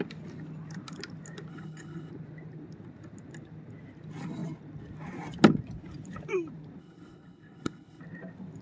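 Small knocks and clicks of gear on a plastic fishing kayak, with one sharp, loud knock about five and a half seconds in and a smaller one near the end, over a faint steady low hum. A short squeak falls in pitch just after the loud knock.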